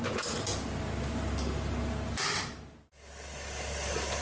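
Kitchen work noises: a few light clicks and knocks, then one louder clatter about two and a half seconds in, over a steady low hum. The sound drops out briefly just after the clatter.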